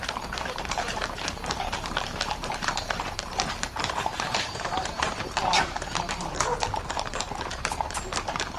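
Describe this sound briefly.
Hooves of several horses walking on a paved lane, a steady run of irregular, overlapping clip-clops.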